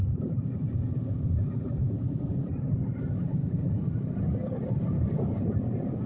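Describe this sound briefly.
Motorcycle ride heard from the saddle of a Bajaj bike.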